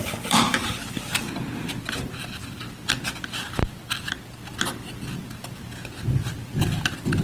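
Light wooden clicks and taps as the parts of a wooden folding knife kit, including its small wooden scissors, are handled, with one sharp knock just before three and a half seconds in and a soft rustle near the end.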